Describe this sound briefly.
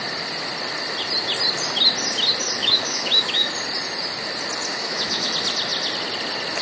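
Rainforest insect chorus: several steady high-pitched drones run throughout, one of them a fast, very high pulsing trill.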